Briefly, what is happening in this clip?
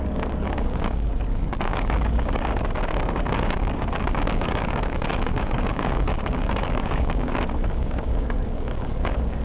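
Off-road 4x4 driving over a rough, muddy track, heard from the vehicle itself: engine and drivetrain running under a steady, deep rumble with rattling and road noise from the rough ground.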